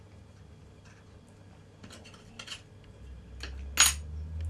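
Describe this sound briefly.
Scattered small clicks and taps from hands handling a carbon rod blank and its metal guide while whipping thread onto the guide foot.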